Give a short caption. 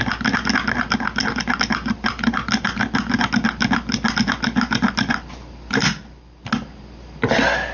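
Plastic toy dinosaur handled close to the microphone: rapid runs of small plastic clicks and taps.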